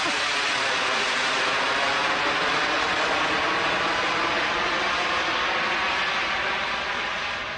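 Radio-controlled model jet's engine running loud as the jet climbs and flies past, a steady rushing noise with a slow swirling, phasing quality that fades away over the last couple of seconds.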